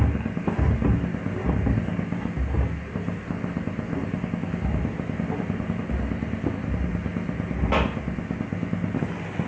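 Wooden spatula stirring thick, reduced milk in a steel pan, with a low steady rumble underneath and one sharp knock about seven and a half seconds in.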